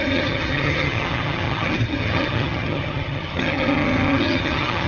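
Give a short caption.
Motocross bike engine heard from the rider's helmet camera while riding the track, its pitch rising and falling again and again as the throttle is opened and closed.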